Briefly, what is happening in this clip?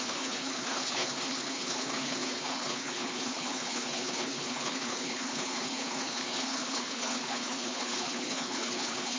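Large inline multi-cylinder gas engine of a 200 kW gasification power plant's generator set, running steadily under its own power. It makes a loud, even drone.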